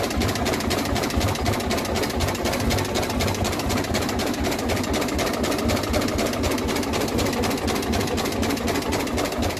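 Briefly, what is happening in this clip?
A 1922 Rumely OilPull tractor's two-cylinder engine running at a steady, even beat.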